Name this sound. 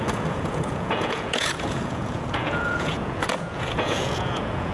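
skateboard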